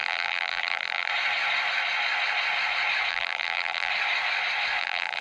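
Model train led by a GP35 model diesel locomotive running steadily along the layout track: an even mechanical running noise, mostly mid- and high-pitched with little deep bass.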